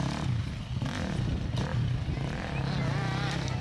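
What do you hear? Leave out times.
Off-road enduro motorcycle engines running as riders work through the course, the revs rising and falling again and again as they throttle up and back off.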